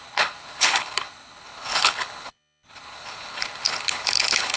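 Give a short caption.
A cheap stainless hunting knife working a thin wooden branch.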